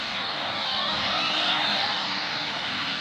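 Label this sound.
train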